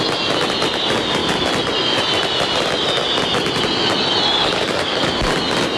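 Fireworks crackling and popping without pause, many sharp reports a second over a dense, steady din.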